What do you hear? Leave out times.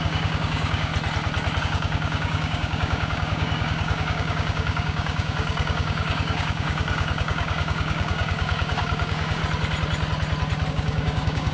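Kubota two-wheel hand tractor's single-cylinder diesel engine chugging steadily while it plows a flooded rice paddy.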